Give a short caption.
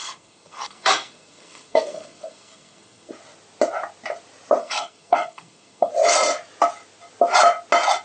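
Kitchen knife chopping butternut squash on a chopping board.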